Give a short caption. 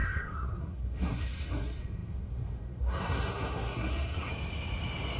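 A man breathing deeply and audibly, as in a guided breathing exercise.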